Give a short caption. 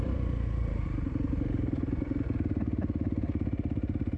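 Dirt bike engine running on a trail ride, its pitch rising and falling as the throttle opens and closes.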